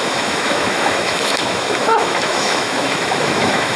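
Steady outdoor background hiss with no clear source, broken by one sharp click about one and a half seconds in and a brief faint voice shortly after.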